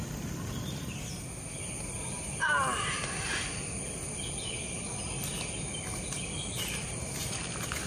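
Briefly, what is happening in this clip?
Steady outdoor background noise with a constant thin, high insect drone.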